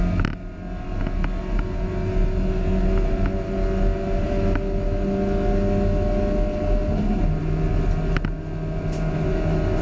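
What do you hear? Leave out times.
Inside the cabin of a Dacia Logan Cup race car at racing speed: the engine note climbs through the gears and steps down at each shift.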